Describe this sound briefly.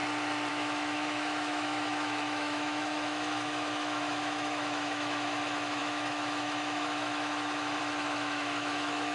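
A few clicks and knocks as the blender jar is handled.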